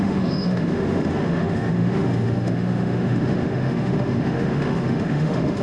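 Alfa Romeo Alfasud's flat-four engine running steadily under load, heard from inside the cabin, with tyre and road noise; the engine note climbs near the end.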